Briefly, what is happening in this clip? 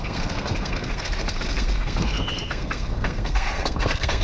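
Downhill mountain bike clattering and rattling at speed down concrete and stone steps, with a constant low rumble of wind on the camera microphone.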